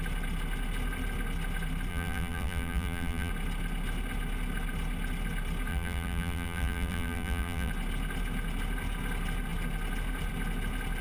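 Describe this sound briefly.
Race truck's engine idling steadily, heard from inside the cab.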